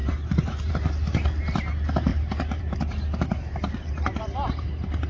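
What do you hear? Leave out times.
Hoofbeats of a ridden racehorse galloping on a dirt track.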